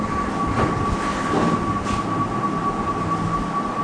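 A steady mechanical drone with a constant high whine and a low hum underneath, unchanging throughout.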